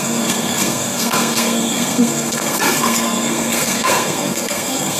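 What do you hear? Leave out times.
Badminton racket strikes on a shuttlecock in a rally.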